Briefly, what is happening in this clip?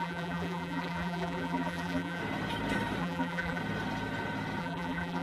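John Deere 5055D tractor's diesel engine running steadily at working speed, driving a John Deere 348 square baler.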